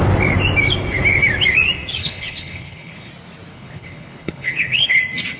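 Birds chirping: two spells of quick, high chirps, about half a second in and again near the end, with a quiet gap between, as the tail of an earlier louder noise fades out.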